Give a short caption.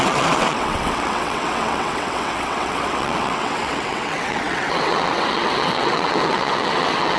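River Esk in flood, rushing fast through the arches of a stone bridge and over its banks.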